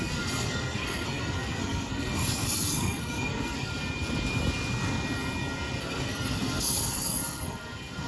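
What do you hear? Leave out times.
Union Pacific double-stack intermodal freight train passing close by, a loud steady rumble of cars and wheels on the rails. Several steady high-pitched tones of wheel squeal ride over it.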